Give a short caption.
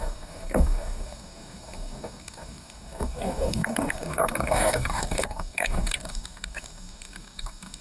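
Muffled knocks and bumps on an underwater camera housing.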